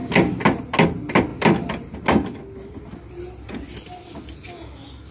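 Metal parts knocking and clanking against each other inside a tractor's differential housing as the crown wheel and pinion gears are worked into place by hand: about eight sharp knocks in the first two seconds or so, then only faint small knocks.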